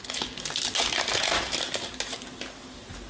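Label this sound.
card pack wrapper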